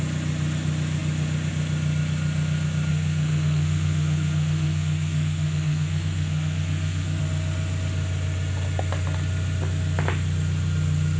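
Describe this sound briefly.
Turbocharged Toyota 3RZ 2.7-litre four-cylinder petrol engine, its turbo kit just fitted, idling steadily.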